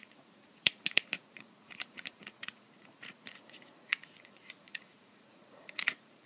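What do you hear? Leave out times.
Plastic buttons of a handheld fidget pad being clicked by a thumb: short, sharp clicks in irregular clusters, a few at a time, with pauses between them.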